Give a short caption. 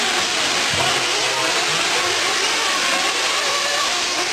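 Several 1/8-scale nitro truggies' small two-stroke glow engines running at once, their overlapping whines rising and falling in pitch as they accelerate and back off.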